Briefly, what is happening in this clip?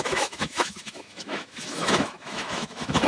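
A cardboard shipping box being torn open by hand and its contents pulled out: irregular tearing, scraping and rustling of cardboard and packing, with a few sharp knocks.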